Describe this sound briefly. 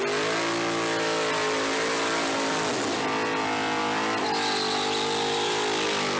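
First-generation Chevrolet Camaro drag car doing a burnout: the engine idles.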